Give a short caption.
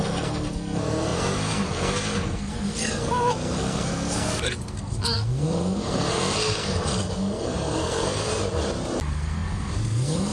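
Dodge Challenger Hellcat Redeye's supercharged 6.2-litre Hemi V8 accelerating hard, heard from inside the cabin. It climbs in pitch again and again as it pulls through the gears.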